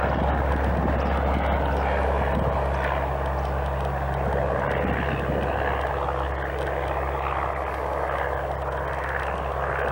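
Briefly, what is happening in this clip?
Cessna 172R Skyhawk's four-cylinder Lycoming engine and propeller at takeoff power, a steady drone with an even pitch through the takeoff roll and lift-off.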